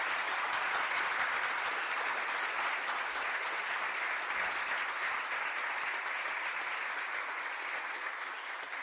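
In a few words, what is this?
applause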